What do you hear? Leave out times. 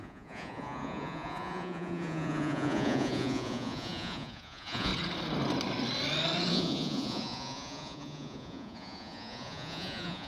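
Traxxas X-Maxx electric RC monster truck driving hard, its brushless motor whining up and down in pitch with the throttle and its tyres rasping over rough asphalt.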